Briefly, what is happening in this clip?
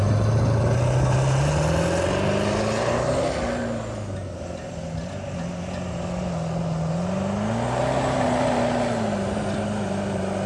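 Lifted Ford Super Duty pickup on oversized tires doing donuts on grass.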